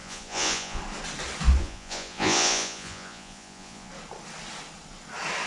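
Sharp forceful exhalations of a taekwondo practitioner, three short hissing breaths timed with her movements, and dull thumps of bare feet on foam mats, the loudest thump a little under one and a half seconds in.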